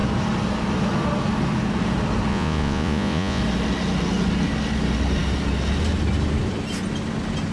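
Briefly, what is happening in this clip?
Diesel engine of a Zoomlion hydraulic excavator running steadily while it digs and loads dirt.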